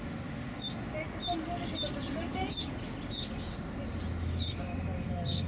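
Winter wren fledglings giving high-pitched begging calls at the nest-box entrance: a series of sharp, short cheeps about every half second, with fainter calls between.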